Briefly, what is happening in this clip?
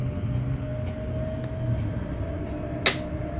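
Class 465/1 Networker electric multiple unit's Brush/Hitachi traction motors whining under full power as the train pulls away, several tones rising steadily in pitch as it accelerates to about 25 mph, heard inside the passenger saloon. Under the whine is a low running rumble, with a few sharp clicks.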